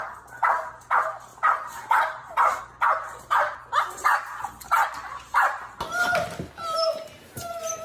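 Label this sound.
dog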